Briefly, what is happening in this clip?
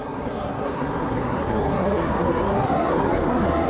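Steady rushing outdoor ambience that swells gradually, with a few faint high bird chirps.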